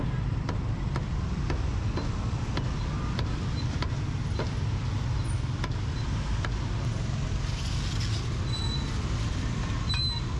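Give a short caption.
Steady rumble of street traffic.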